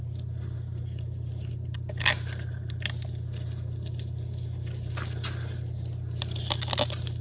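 A few faint clicks and ticks of small metal parts and bolts being handled on an automatic transmission's aluminium valve body, the sharpest about two seconds in and a short cluster near the end, over a steady low hum.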